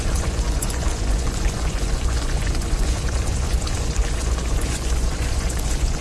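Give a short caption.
Chicken-feet adobo sauce simmering in a wide aluminium pan over a wood fire, with liquid squeezed from a sachet trickling into it. A couple of sharp clicks sound late on.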